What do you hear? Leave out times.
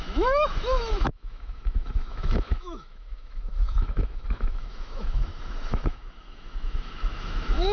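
Breaking whitewater surf rushing around a stand-up paddleboard, heard close on an action camera with wind on the microphone.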